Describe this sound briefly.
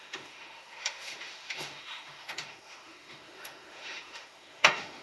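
Small irregular clicks and taps of plastic wire connectors being handled and pushed onto the terminals of a washing machine's timer.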